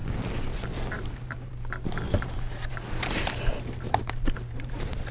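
Hard plastic housing of a truck's integrated power module (fuse and relay box) being handled and turned over on a work mat: scattered clicks and knocks of plastic, with a short scraping rub about three seconds in.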